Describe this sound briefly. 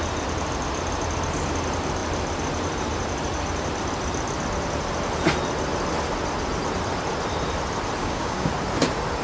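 Steady outdoor background hiss with a faint, steady high-pitched tone, broken by sharp clicks.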